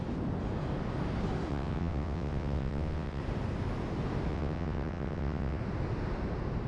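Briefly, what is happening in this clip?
Loud, steady rush of airspeed wind buffeting a body-mounted camera's microphone in wingsuit flight, surging briefly now and then.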